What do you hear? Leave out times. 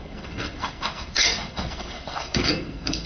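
Steel hex nuts, steel tubes and clamps being handled and set down on a steel work table: scattered metallic clinks and knocks.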